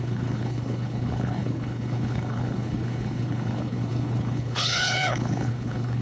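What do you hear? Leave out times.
A three-month-old grey tabby kitten purring steadily.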